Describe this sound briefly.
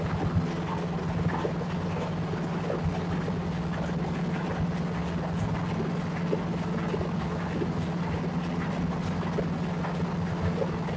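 Steady din of running diesel machinery in a ship's engine room: a constant low hum under a wide noise, with scattered small knocks and clicks.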